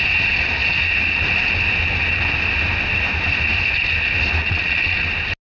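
Motorcycle riding along at steady speed, heard from a camera on the bike: a steady rush of wind over the microphone over a low engine and road rumble. It cuts off suddenly near the end.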